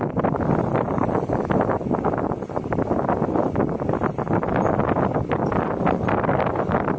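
Wind buffeting the microphone: an irregular, gusty rush of noise with no clear engine note standing out.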